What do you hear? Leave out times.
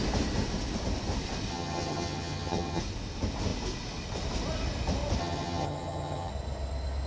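Passing trains sounding their horns in greeting: a train rushes past.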